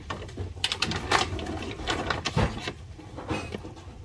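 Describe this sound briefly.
Dry cat food rattling with irregular plastic clicks and knocks as a gravity pet feeder's kibble container is handled and lifted.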